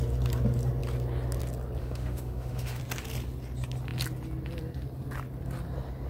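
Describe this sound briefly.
Footsteps crunching on stony, gravelly dirt: irregular sharp crunches over a steady low rumble.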